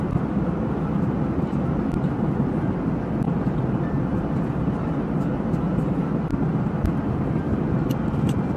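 Steady rumble of airliner cabin noise, the engines and airflow heard from inside the passenger cabin, with a few faint ticks.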